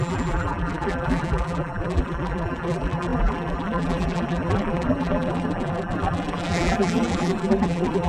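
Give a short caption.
Pair of Class 50 diesel-electric locomotives running in multiple, their English Electric 16CSVT V16 diesel engines running steadily as they move slowly along the line.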